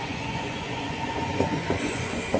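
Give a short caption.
Electric multiple-unit commuter train pulling out of a station: a motor whine that rises in pitch as it gathers speed, with repeated clicks from the wheels over rail joints.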